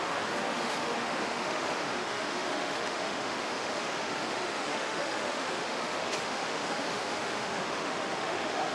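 Steady, even rushing noise of a city street as a Seagrave fire ladder truck rolls slowly up to the curb with its diesel engine running, no siren.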